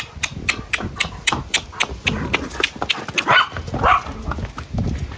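Horse's hooves clip-clopping at a walk on concrete, about four hoof strikes a second. A small dog gives two short barks about three and a half seconds in.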